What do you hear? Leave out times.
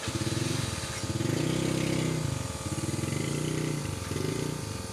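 A steady hiss from a paint spray gun.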